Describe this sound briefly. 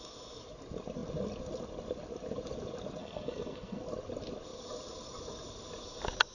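Scuba diver breathing through a regulator underwater.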